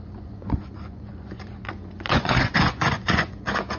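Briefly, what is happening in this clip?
A cardboard shipping box being opened by hand.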